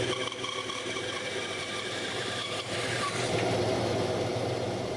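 Band saw running steadily, its blade cutting through a wooden drawer blank.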